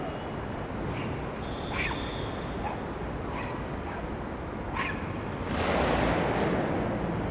Sound of a dog barking at traffic in Lexington Ave.
Sound of different vehicles (cars, buses, motorcycles, bikes, etc).
United States, 25 March 2022, 15:00